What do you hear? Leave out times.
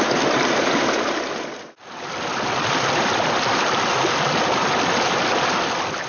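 Steady rush of a rocky mountain stream flowing over stones.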